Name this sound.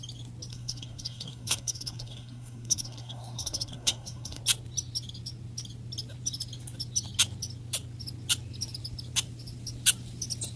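squirrel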